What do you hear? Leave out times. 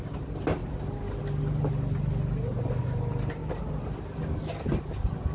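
A box and its packaging being handled.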